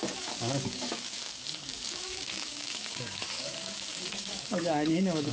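Meat, mushrooms and halloumi sizzling on a hot barbecue hotplate: a steady crackle full of small spitting pops, with metal tongs turning the meat.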